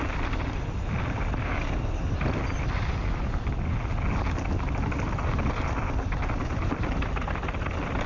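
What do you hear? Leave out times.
Mountain bike descending fast on a dirt trail: a steady rush of tyre and wind noise on the camera's microphone, with occasional short knocks from the bike over rough ground.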